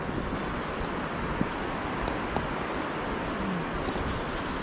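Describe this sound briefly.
Footsteps crunching and crackling on dry leaf litter and twigs.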